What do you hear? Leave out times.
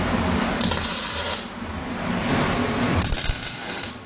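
Wire-feed (MIG) welder laying short welds.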